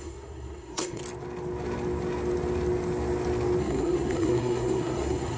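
Three-pole contactor on an R22 Lennox HS29 condensing unit pulling in with a sharp double clack about a second in, after which the unit starts and keeps running with a steady hum that grows louder. This is a start-up that throws sparks at the contactor, whose wires are loose and melted at the terminals.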